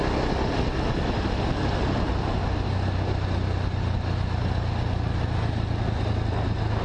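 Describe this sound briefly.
KTM 690 Duke's single-cylinder engine, fitted with an Akrapovic slip-on and a decat bypass pipe, running at a steady cruise, with wind rushing over the microphone.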